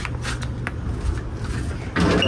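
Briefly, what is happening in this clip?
Marbles and wooden balls rolling down a water marble run, giving scattered sharp clicks and knocks as they drop and strike the track.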